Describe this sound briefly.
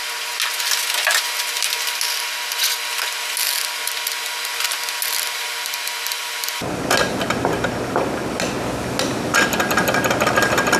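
Scattered faint clicks and taps.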